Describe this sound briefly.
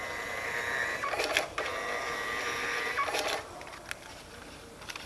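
Custom KUBE II thermal kiosk printer printing a boarding pass.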